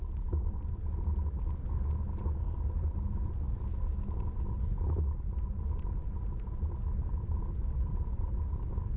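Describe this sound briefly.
Wind buffeting a GoPro Hero5 Session's microphone while riding, heard as a loud, steady, churning low rumble, with a thin, steady high tone running faintly through it.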